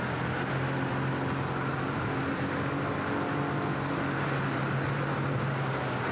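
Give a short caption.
Heavy rain falling on a car's roof and windshield, heard from inside the cabin, over the low steady hum of the car's engine.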